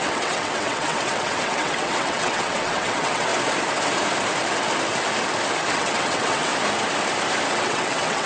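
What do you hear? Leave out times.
Heavy rain falling steadily, an even unbroken hiss.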